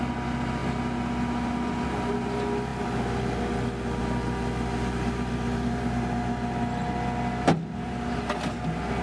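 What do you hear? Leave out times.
Bobcat S770 skid steer's V3800T four-cylinder diesel engine running steadily as the loader raises and lowers its bucket and drives about.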